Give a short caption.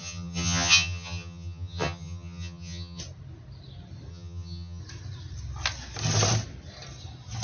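Handling sounds from hot-gluing an LED bulb onto the metal back of an LCD panel: the glue gun's nozzle scraping the metal and the panel shifting on the bench. Three short scrapes and a few sharp clicks over a low steady hum.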